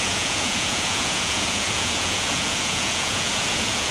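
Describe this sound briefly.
Steady rush of water pouring over a low concrete weir across a mountain stream.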